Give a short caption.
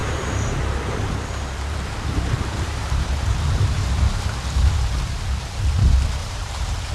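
Heavy rain falling on forest foliage over a low rumble of thunder.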